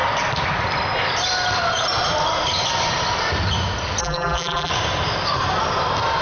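Ball game on an indoor court: a ball hits and bounces sharply several times, with voices of players in the background.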